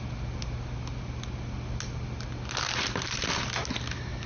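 A large hardcover picture book being handled: a brief rustle of paper pages with a few light knocks, starting about three seconds in.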